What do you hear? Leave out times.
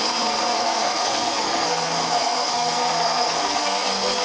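Bench belt grinder running steadily with a loud, even hiss.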